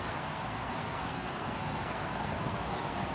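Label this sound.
traffic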